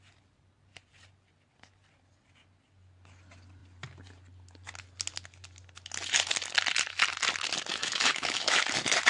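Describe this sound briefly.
Foil wrapper of a Topps WWE trading card pack crinkling and tearing as it is ripped open.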